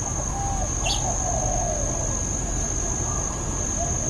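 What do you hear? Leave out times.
Steady high-pitched insect drone.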